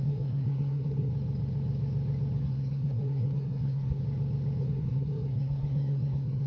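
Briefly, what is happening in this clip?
A few faint clicks.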